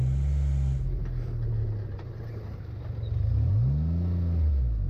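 Fuel-injected dune buggy engine revving up and easing off twice, the first about half a second in and the second about three and a half seconds in, as the buggy pulls away.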